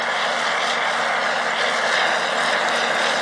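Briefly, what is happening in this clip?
Steiger PTA-325 tractor's Caterpillar 3406 six-cylinder turbocharged diesel working steadily under load while pulling a strip-till bar, growing gradually louder as the tractor comes closer.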